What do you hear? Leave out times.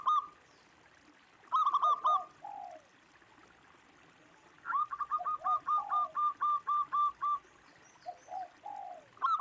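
Zebra dove (local perkutut) singing.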